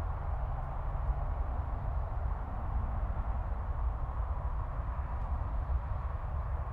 Grüngürtel, Waldlabor, Stadtwald Köln, Deutschland - drone A4
dystopic drone of rushing cars, from the nearby Autobahn A4, heard in a so called forest laboratory, which rather intensifies the uncomfortable feelings of the recordist...
"The Cologne Forest Laboratory is a joint project of Toyota, RheinEnergie and the City of Cologne. Here new woods and forest images are to be researched, which bring us knowledge about how the forest of the future looks like and how this is to be managed. The research facility is experimenting in four thematic areas: the convertible forest, the energy forest, the climate forest and the wilderness forest."
(Sony PCM D50, Primo Em172)
Regierungsbezirk Köln, Nordrhein-Westfalen, Deutschland, 29 July 2019